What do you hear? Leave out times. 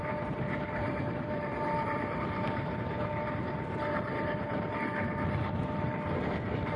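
Passenger train running at speed, heard from an open coach door: a steady rumble of wheels on rails with wind, and a steady two-note tone over it.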